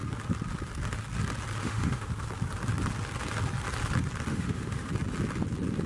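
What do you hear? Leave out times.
ATR twin-turboprop airliner on its takeoff roll at full power on a wet runway, heard from behind as a steady low rumble of engines and propellers mixed with a hiss of rain and runway spray.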